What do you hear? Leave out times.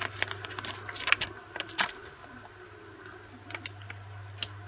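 Handling clicks and taps of a smartphone and its clear plastic case being turned over and fitted.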